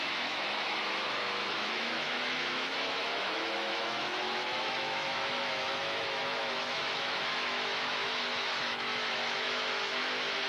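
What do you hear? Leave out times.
Modified pulling tractor's engines running hard under load down the track.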